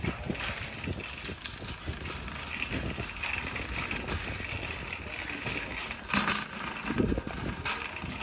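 Shopping cart pushed fast across a hard store floor: the wheels rumble and the wire basket rattles, with a louder clatter about six and a half seconds in.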